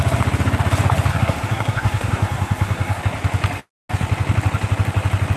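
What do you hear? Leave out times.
Motorcycle engine running steadily at low revs as the bike rides along, with a fast even pulse of firing strokes.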